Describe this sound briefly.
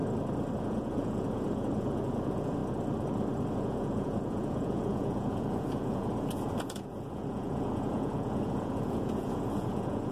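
Semi truck's diesel engine idling steadily, heard from inside the cab as a low even drone.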